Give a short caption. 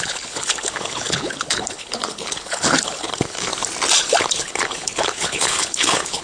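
Irregular crunching, dripping and splashing of slush and ice water at an ice-fishing hole as an angler works a hooked walleye up through it, with many sharp crackles and clicks.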